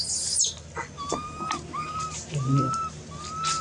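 Baby long-tailed macaque crying: a shrill scream in the first moment that falls away, then a string of short, even, high-pitched whimpering calls about every half second to a second.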